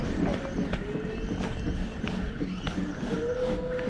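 Spinning fishing reel being wound by its handle: a steady mechanical whir with small clicks, and a thin whine about half a second in and again near the end.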